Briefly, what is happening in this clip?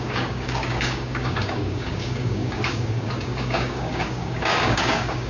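Food-preparation handling noises at a kitchen counter.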